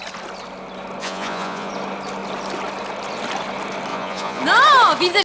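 Water rushing and splashing around a rowing boat as the oars pull through it, growing gradually louder. Near the end a voice calls out loudly.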